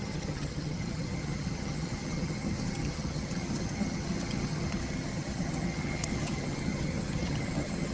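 Boat engines running with a loud, steady low drone and a faint high whine above it.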